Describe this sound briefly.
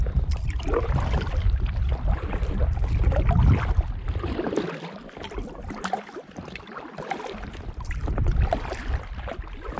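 Kayak paddle strokes splashing and dripping beside a Gumotex Twist 2 inflatable kayak.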